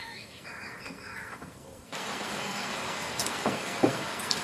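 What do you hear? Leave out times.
Hot oil sizzling and crackling as batter fritters fry in a metal pan over a wood fire.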